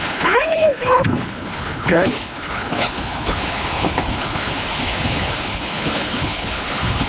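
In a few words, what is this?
children, sled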